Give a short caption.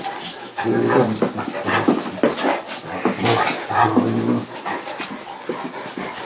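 Anatolian Shepherd making low, bear-like play growls in several short bouts while play-fighting gently with a small dog, with scuffling between them.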